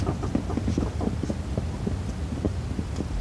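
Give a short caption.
A flock of Barred Rock and Australorp hens pecking feed from a shared pan: a busy, irregular patter of beak taps.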